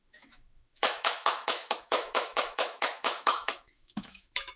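A person clapping their hands in quick succession, about five claps a second for nearly three seconds, followed by a couple of softer knocks.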